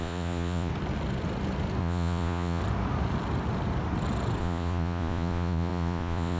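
Brown tabby kitten purring steadily while being stroked, a low continuous rumble with a faint hiss returning every couple of seconds.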